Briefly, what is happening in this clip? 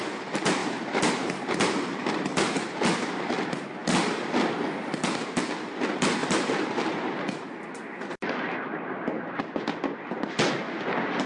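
Chinese New Year firecrackers and fireworks going off nonstop.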